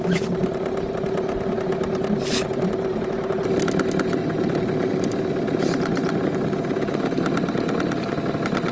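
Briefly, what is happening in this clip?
Small fishing boat's Yamaha outboard motor idling steadily.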